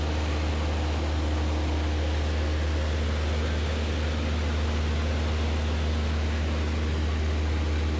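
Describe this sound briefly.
Engine and propeller of a single-engine light aircraft in cruise, heard inside the cockpit: a loud, steady low drone with a constant hum above it.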